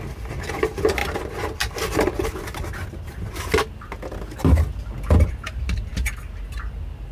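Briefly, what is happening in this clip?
Light handling clatter of computer hardware: scattered clicks, taps and rustles as small parts and a metal CPU heatsink are picked up and set down on the desk.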